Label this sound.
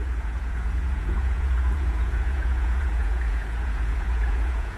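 spice grinder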